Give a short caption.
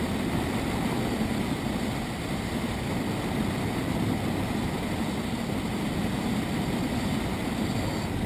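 Motorized hang glider (trike) in flight: its engine and propeller drone steadily under a loud rush of wind over the open-cockpit microphone.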